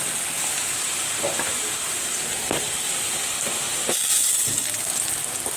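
Onions, green chillies and spices sizzling in hot oil in a wide metal wok (kadai), stirred with a metal spatula. The hiss is steady, with one sharp click near the middle and a brief louder burst just after four seconds in.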